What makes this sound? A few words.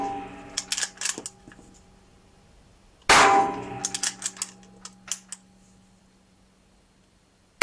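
rifle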